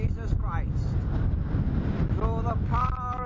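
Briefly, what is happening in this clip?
Strong wind buffeting the microphone: a loud, continuous rumble under a man's voice speaking in short bursts.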